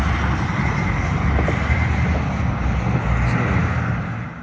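Steady loud outdoor rumble and hiss, fading out near the end.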